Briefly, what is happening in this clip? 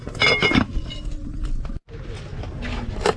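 Metal cookware and utensils clinking.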